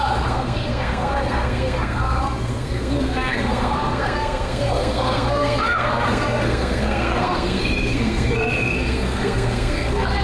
Ruifang Station, New Taipei City, Taiwan - in the train station platform
in the train station platform, Station Message Broadcast, Construction noise, Child